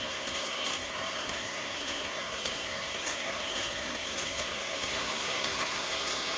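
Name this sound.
hand mixer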